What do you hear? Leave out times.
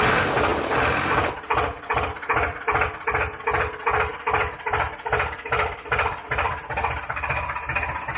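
Tractor engine running steadily.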